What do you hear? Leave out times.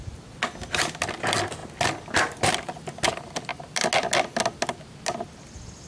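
Irregular handling noise.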